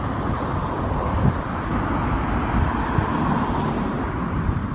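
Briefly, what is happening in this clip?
Steady road traffic noise from cars and heavy trucks on a bridge road.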